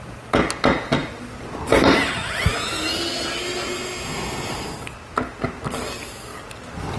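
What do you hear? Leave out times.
Clicks and clacks of small metal parts being handled while a mini PC is taken apart.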